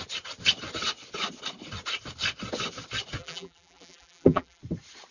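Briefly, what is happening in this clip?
Hand plane shaving a wooden board in quick repeated strokes, a rasping scrape with each pass.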